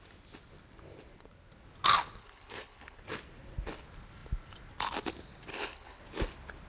chip bite 2
biting a chip
bite, chew, chips, crunch, crunching, eat, eating, food, OWI